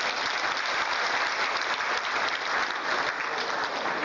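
An audience applauding, many hands clapping together at a steady level that eases slightly near the end.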